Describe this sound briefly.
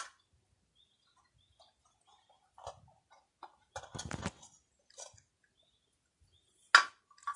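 A cat licking at an aluminium flan cup on concrete: faint, scattered licking and small clicks and scrapes of the cup, with a few louder sharp knocks.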